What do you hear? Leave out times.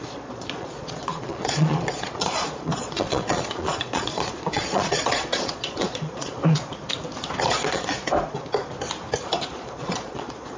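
Spoons clinking and scraping on plates as people eat.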